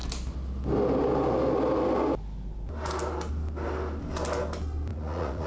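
Small magnetic balls clicking and snapping together as they are handled, with a dense rattling stretch from about a half to two seconds in.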